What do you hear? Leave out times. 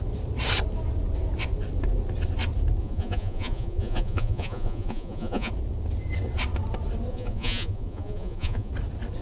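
Handwriting with a pen: short, irregular scratching strokes and taps while a calculation is worked out, over a faint steady low hum.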